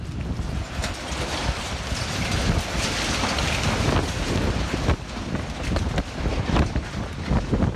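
Storm-force wind buffeting the microphone in heavy, uneven gusts. About two and a half to four and a half seconds in, a louder hissing rush rises as a large marquee's fabric and frame are torn up and blown over, with scattered sharp rattles and cracks.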